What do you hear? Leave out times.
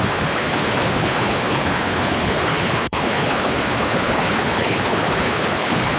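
FM radio static: a steady hiss from a phone's FM tuner on empty frequencies between stations.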